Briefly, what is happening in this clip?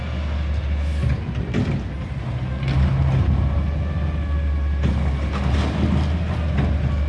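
Front-loader garbage truck with a Curotto-Can arm, its diesel engine running as it drives up, with a whine that slowly shifts in pitch. Sharp knocks and clanks come through now and then.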